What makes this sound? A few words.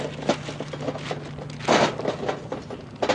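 golf balls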